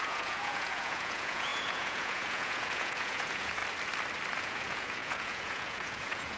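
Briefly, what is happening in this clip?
Audience applauding steadily.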